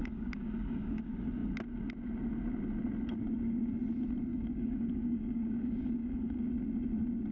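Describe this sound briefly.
Steady wind rush and tyre rumble from a time-trial bicycle riding at speed on asphalt.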